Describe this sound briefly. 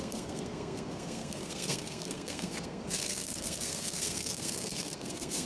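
City street traffic: a steady hum of passing cars.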